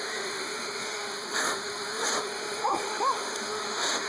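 Honeybees buzzing steadily around an open hive. Two short louder noises come in the middle, and two brief hoot-like calls near the end.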